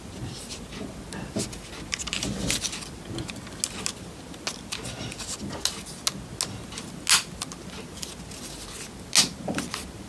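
Plastic shell of a replacement Fiat 500 flip-key fob being handled and pressed together: light scattered clicks and rubbing, then two sharp snaps about two seconds apart as the top cover clips into place.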